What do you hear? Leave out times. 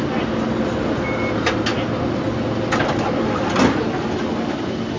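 Inside a Toyohashi Railway 3500-series tram standing at a stop: the car's equipment hums steadily.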